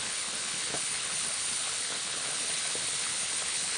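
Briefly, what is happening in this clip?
Steam hissing steadily from a pressure cooker's valve on a wood-fired stove, with a few faint clicks.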